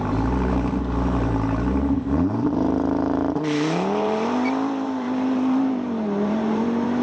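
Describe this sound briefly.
Audi RS3's turbocharged 2.5-litre five-cylinder through a Milltek exhaust, accelerating hard. Its pitch climbs in steps and drops back at each upshift.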